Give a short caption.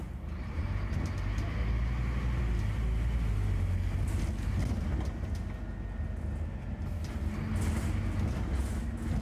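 Scania N270UD double-decker bus heard from inside while under way.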